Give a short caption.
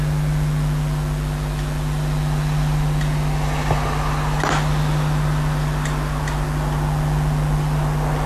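A steady low electrical hum runs under a handful of small, sharp clicks and taps as metal tweezers and small card parts are handled and set down on a cutting mat.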